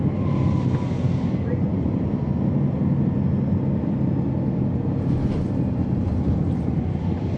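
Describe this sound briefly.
The Cummins ISL9 straight-six diesel of a 2011 NABI 416.15 (40-SFW) transit bus running steadily under way, heard from inside the bus with road rumble.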